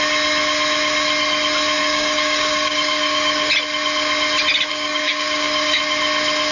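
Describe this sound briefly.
Metal lathe turning a grade 5 titanium bar under coolant. The sound is a steady high-pitched whine of several tones.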